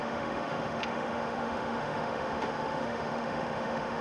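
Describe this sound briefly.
Steady electrical hum and room noise, with a few faint clicks and taps as a diecast model car is handled and turned over in the hand.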